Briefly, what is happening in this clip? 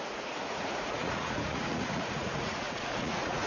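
Small sea waves washing in over sand and around rocks at the shoreline.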